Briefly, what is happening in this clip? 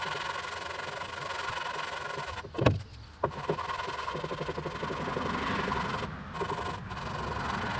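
1000-grit sandpaper rubbed by hand over primed sheet metal on a truck cab, a steady scratchy rasp with brief pauses between passes.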